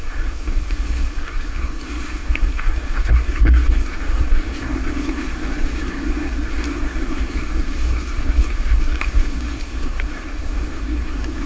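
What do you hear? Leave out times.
Mountain bike rolling fast down a dirt trail: a steady low rumble of tyres and wind, with knocks and rattles from the bike as it hits bumps and roots.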